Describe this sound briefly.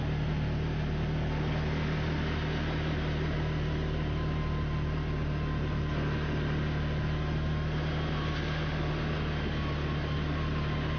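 Quad (ATV) engine running steadily at a constant low speed, a continuous low hum with no revving.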